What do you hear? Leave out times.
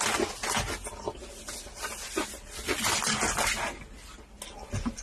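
Mealtime table sounds.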